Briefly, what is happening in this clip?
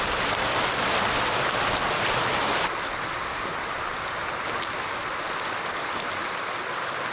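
Shallow creek babbling over rocks, a steady rushing of water.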